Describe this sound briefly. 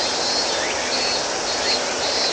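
Outdoor ambience.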